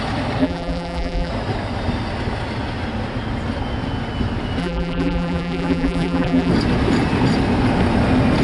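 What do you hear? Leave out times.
British Rail Class 47 diesel locomotive running past with a train of coaches.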